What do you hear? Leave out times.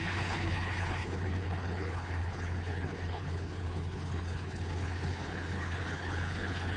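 Heavy diesel engine of earthmoving equipment running steadily, a deep drone under a dense mechanical din.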